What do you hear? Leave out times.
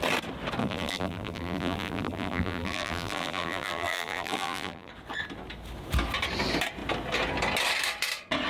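Irregular clatter of sharp knocks and metallic clinks.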